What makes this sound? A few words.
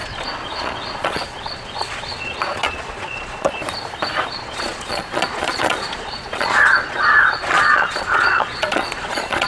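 food handling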